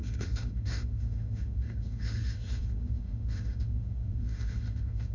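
Light, scratchy handling noises: a small plastic scale machine gun rubbed and turned in the fingers, with several short scratches scattered through, over a steady low hum.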